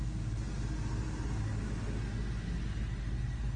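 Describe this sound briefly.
A vehicle engine idling, a steady low rumble.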